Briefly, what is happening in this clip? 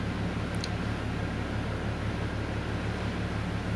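Sakurajima car ferry's engines running with a steady low hum as the ship moves in toward its berth, over a wash of water and wind noise.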